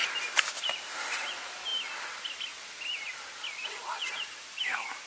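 Small birds chirping over quiet field ambience, with short, high notes repeating every fraction of a second. There are a couple of sharp clicks about half a second in, and a fainter lower falling call near the end.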